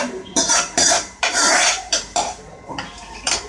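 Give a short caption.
A steel ladle scraping and clanking against a metal pan and a pressure cooker as cooked sambar is ladled from one into the other.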